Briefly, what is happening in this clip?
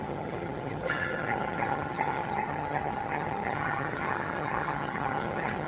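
Dogs whining and yelping over a steady murmur of crowd chatter.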